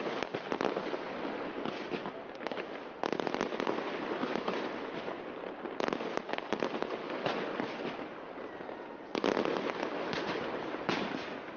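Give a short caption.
Fireworks display: aerial shells bursting in rapid sharp bangs over a continuous dense crackle.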